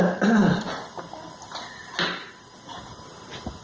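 A man clearing his throat with coughs: two close together at the start, then a single shorter one about two seconds in.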